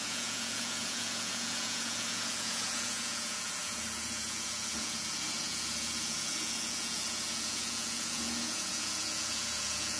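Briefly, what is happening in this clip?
CNC milling machine running its spindle while an end mill cuts an aluminium block, under a steady hiss from the blast of the coolant nozzle aimed at the cut.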